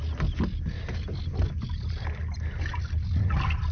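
Small boat at sea: a steady low motor hum with water splashing and lapping, the splashes coming thicker near the end.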